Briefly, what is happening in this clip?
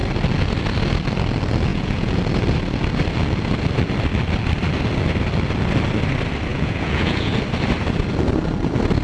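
Wind rushing over the microphone of a moving motorcycle, with the Kawasaki Z900's inline-four engine running steadily underneath.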